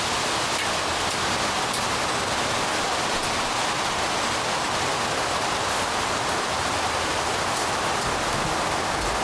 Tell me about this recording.
A recording made outside of an apartment on a beautiful, windy fall day. The recording includes leaves being blown about, nuts falling from trees, wind chimes, and, of course, vehicles driving through/past the neighborhood. The recording was made using a laptop, audacity, and a Samson Go mic, plus whatever wind protection I was using (probably no more than a simple pop filter, but I can't remember at this point). Recorded in mono.